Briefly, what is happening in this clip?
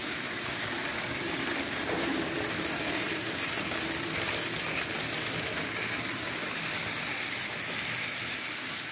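Märklin H0 model trains running on the layout: a steady rolling hiss of wheels on the track, with a faint low motor hum underneath.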